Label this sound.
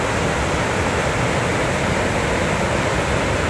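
waterfall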